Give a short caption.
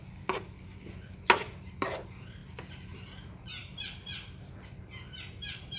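Stir-frying vegetables in a nonstick frying pan.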